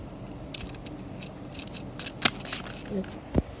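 Sharp plastic clicks and taps from a Happy Meal toy boat being handled. There are a few spread-out clicks, the loudest about two and a half seconds in and again near the end.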